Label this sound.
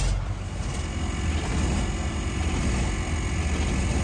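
diesel engine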